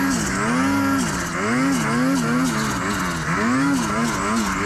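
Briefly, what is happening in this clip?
Ski-Doo Gen 5 Turbo R snowmobile's turbocharged two-stroke engine revving, its pitch rising and falling over and over as the throttle is worked through deep powder.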